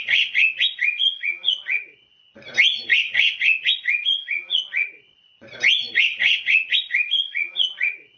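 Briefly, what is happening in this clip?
Green leafbird (cucak ijo) singing.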